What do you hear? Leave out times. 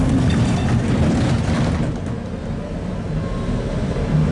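ZiU-683B articulated trolleybus running, with traction-motor whine and road noise.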